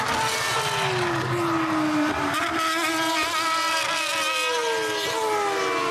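Former Ferrari Formula 1 cars at high revs passing one after another, each high-pitched engine note sliding down in pitch as the car goes by.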